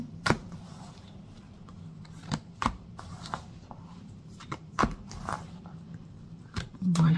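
Tarot cards being drawn and laid out on a table one after another: several sharp card snaps as each is set down, with soft sliding and rustling of cards between.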